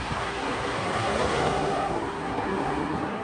Qixingtan Beach, Xincheng Township - the waves
sound of the waves
Zoom H2n MS+XY +Sptial Audio
Hualien County, Taiwan, 19 July 2016